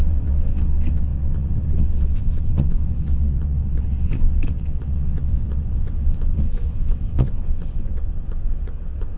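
Inside a moving car: a steady low engine and road rumble, with a few faint clicks scattered through it. It grows slightly quieter in the second half as the car eases toward the junction.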